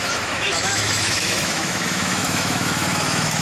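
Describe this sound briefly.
Outdoor street ambience.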